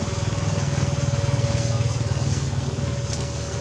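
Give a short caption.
Street background noise: traffic going by in slow, rising and falling swells of low rumble.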